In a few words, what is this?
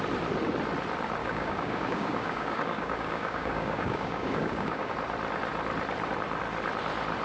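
wind and water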